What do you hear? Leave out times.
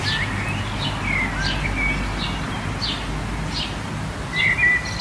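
Small birds chirping faintly in short repeated calls, over a low background hum.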